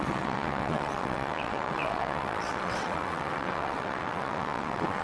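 Steady, even noise of a twin-turbine NAS332 Super Puma helicopter flying past at a distance, its rotor and engines heard as a broad, constant rush. A few faint, short high chirps come around one and a half and two and a half seconds in.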